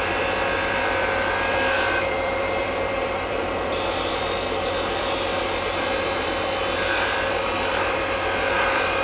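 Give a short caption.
Wood lathe running with a steady hum while a 3/8 spindle gouge cuts a small maple blank, rolling a bead. The cutting comes and goes in several passes over the hum.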